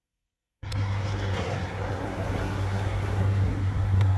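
Steady low rumble of a car engine running, starting abruptly a little under a second in.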